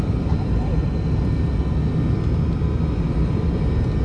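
Turboprop airliner's engines and propellers heard from inside the passenger cabin on the descent to land: a steady, loud low rumble with faint steady whining tones above it.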